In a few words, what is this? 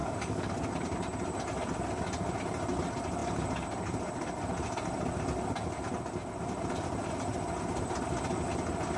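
washing machine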